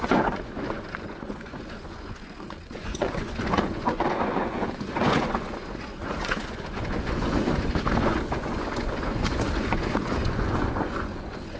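Santa Cruz Bullit electric full-suspension mountain bike descending a dry, rocky dirt trail: a continuous rush of tyre and trail noise with sharp knocks and rattles from the bike as it hits rocks, the loudest knock near the end.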